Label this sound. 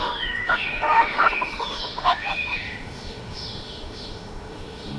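cow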